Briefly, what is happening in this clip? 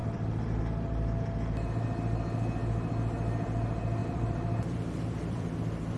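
Car ferry's diesel engine running steadily under way, a deep, even drone with a faint higher whine above it, as the ferry pulls away from the quay and out into open water.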